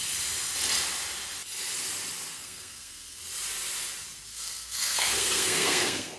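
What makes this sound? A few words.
metal quenching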